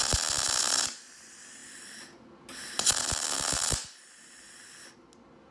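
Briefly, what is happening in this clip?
MIG welder tacking a nut onto a broken exhaust bolt in an aluminium cylinder head, turned up for deep penetration.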